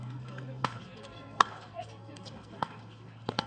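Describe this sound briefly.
Pickleball paddles hitting the hard plastic ball and the ball bouncing on the court across several courts.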